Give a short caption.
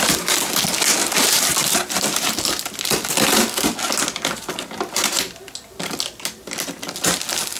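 Packing tape on a cardboard box being cut and pulled at: irregular crinkling and crackling with scattered sharp clicks, a few louder. The tape is hard to get through.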